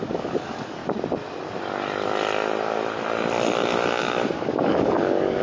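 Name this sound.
motorcycle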